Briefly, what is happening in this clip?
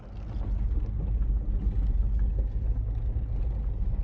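Truck crawling over a rough dirt trail.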